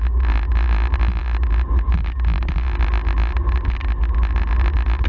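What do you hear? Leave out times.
Wind buffeting the microphone of an action camera mounted on a moving road bicycle.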